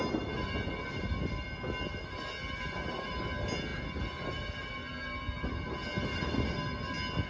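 Outdoor ambience from a high terrace: uneven, gusty low noise like wind on the microphone, under a steady high whine of several tones held throughout.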